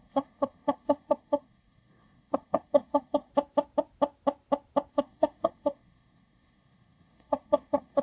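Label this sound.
chicken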